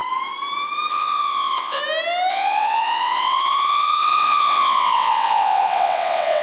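Ambulance siren sounding a slow wail on an emergency run. The pitch rises for about two seconds, drops, then climbs for about two and a half seconds and falls away for about three before rising again near the end.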